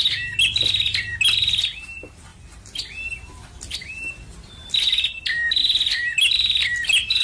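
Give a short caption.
Prenjak songbird calling busily.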